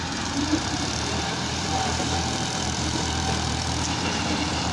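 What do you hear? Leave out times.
Massey Ferguson 260 tractor's diesel engine running steadily as it slowly moves a trolley loaded with soil.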